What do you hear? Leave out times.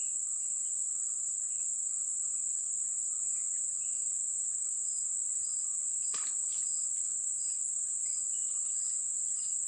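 Steady high-pitched insect drone from the surrounding forest, unbroken throughout.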